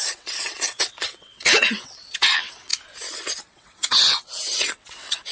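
A boy's loud, breathy mouth noises and short cough-like bursts, about seven in a few seconds, as he eats a mouthful of spicy egg curry and rice by hand.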